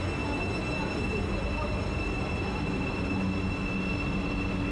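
Marmaray electric commuter train standing at the platform, giving a steady high-pitched whine of several tones over a low rumble.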